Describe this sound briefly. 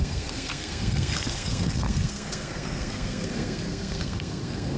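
Wind buffeting the microphone, a steady low rumble, with a few light clicks.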